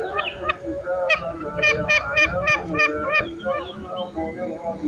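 Green junglefowl calling: three quick, short, sharp calls at the start, then a run of about seven about three a second, over fainter chirping of other birds.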